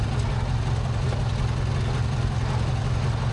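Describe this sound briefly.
Racing lawn mower's Briggs & Stratton twin-cylinder engine running steadily as the mower drives along, a constant low hum with no revving.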